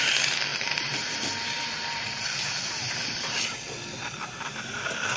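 Dental suction tube hissing steadily as it draws air and saliva from the mouth, easing somewhat about three and a half seconds in.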